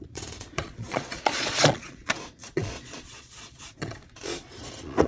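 Paper and craft supplies being handled and moved about on a cutting mat: a run of brief rustles and scrapes with a few light clicks.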